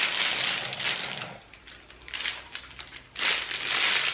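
Clear plastic bag crinkling as it is handled and a soft dog treat is picked out of it. The crinkling comes in bursts, with a quieter stretch in the middle and the strongest burst near the end.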